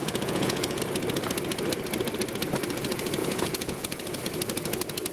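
Bamboo train (norry) running along the rails: its small single-cylinder engine chattering at speed in a fast, even run of pops, over the steady rumble of the ride.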